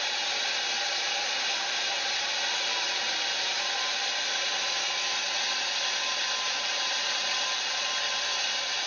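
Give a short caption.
Multi-spindle CNC router running, its high-speed spindles whining over a steady hiss of cutting as they drill and mill a dark sheet. The whine's pitch drops and comes back up several times, and there is one short knock.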